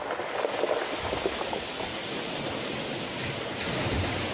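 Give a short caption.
Small sea waves breaking and washing up over a pebble beach, the surf swelling and easing.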